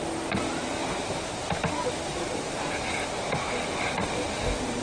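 About half a dozen short, sharp clicks at uneven intervals from computer input, over a faint steady background hiss.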